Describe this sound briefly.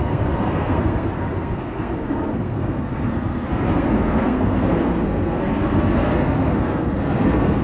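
Airbus A380's four turbofan engines during a low flyby with the landing gear down: a steady jet noise with a faint high whine.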